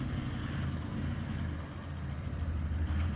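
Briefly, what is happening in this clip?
Toyota LandCruiser 76's engine running at low revs as it crawls slowly over a rough dirt and rock 4WD track, with a few light clicks.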